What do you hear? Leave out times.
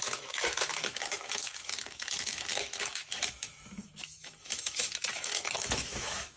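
Clear plastic packet crinkling and rustling while small paper die-cut pieces are handled and slipped back into it.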